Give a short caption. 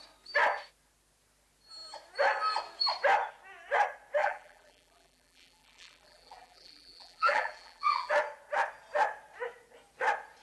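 Caged dogs barking in repeated volleys of quick barks, with pauses between volleys.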